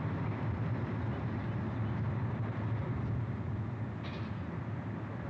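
Steady low rumble of distant road traffic from the freeway below, heard as a continuous wash without distinct passing vehicles.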